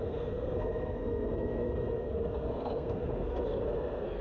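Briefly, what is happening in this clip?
Oshawa Railways steeple-cab electric locomotive No. 18 rolling slowly along the track, heard from on board: a steady mid-pitched hum over a low rumble.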